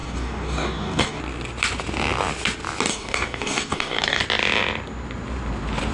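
Fingers handling a plastic debit card on its paper card-carrier, working the card loose from the glue that holds it: scattered sharp clicks and taps, with two short stretches of paper scraping.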